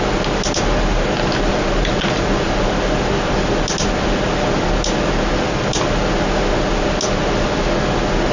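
Scattered clicks of a computer mouse and keyboard, about nine single sharp clicks spaced unevenly, over a steady low hum.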